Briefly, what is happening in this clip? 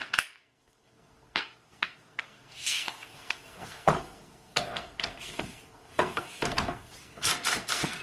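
Clinks and clanks of hand tools on metal as a 19 mm socket and wrench are fitted to the castle nut of a car's outer tie rod end, ending in a quick run of sharp metallic clicks.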